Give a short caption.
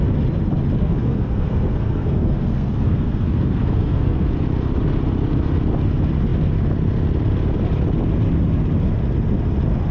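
Harley-Davidson Sportster 1200 Custom's air-cooled V-twin running under way at a fairly steady cruise, its low exhaust note rising and falling a little in pitch.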